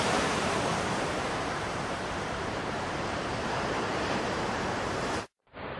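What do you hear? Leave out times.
Ocean surf washing onto a beach, a steady rushing noise with some wind on the microphone.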